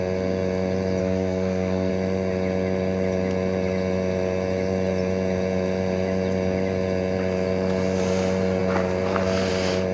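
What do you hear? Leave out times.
A steady hum of several held tones that does not change.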